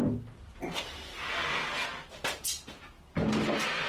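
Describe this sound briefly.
A full sheet of plywood being handled and lifted.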